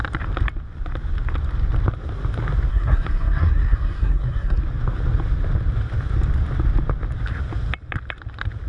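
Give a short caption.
Wind buffeting the microphone on the bow of a motorboat under way, a heavy rumble that rises and falls, with water rushing and splashing off the hull.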